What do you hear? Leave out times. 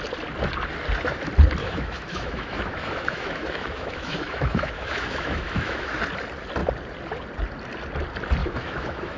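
Water splashing and lapping against a sea kayak's bow as it moves through light ripples, with a steady hiss and irregular low thumps of wind and water on the hull.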